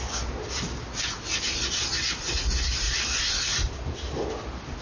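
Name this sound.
dough kneading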